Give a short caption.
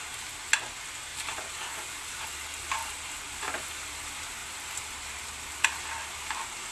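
Pork giniling with diced potatoes and bell peppers sizzling steadily in a frying pan, with scattered sharp pops and clicks.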